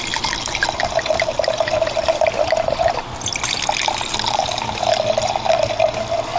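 Red wine poured from a bottle into a stemmed wine glass, a steady gurgling pour in two spells with a short pause about halfway.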